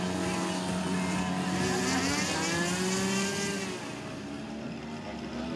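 Radio-controlled model floatplane's motor running as it takes off from the water. Its pitch rises and then falls again about one and a half to three and a half seconds in, as it passes.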